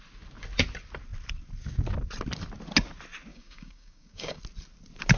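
Pickaxe striking stony earth while digging: three sharp hits, roughly two seconds apart, with weaker knocks between them.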